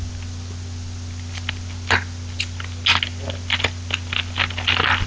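Upper Deck hockey cards and pack wrapper being handled and thumbed through: a run of short, irregular crinkles and clicks in the second half, over a steady low electrical hum.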